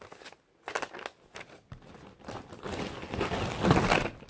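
Plastic packaging crinkling as it is handled: a few short crackles, then a longer, louder stretch of rustling from about two and a half seconds in until shortly before the end.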